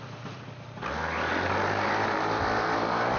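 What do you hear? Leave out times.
Motor vehicle engine accelerating.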